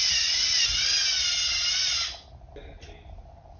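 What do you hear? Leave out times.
A small electric motor whining at a high pitch.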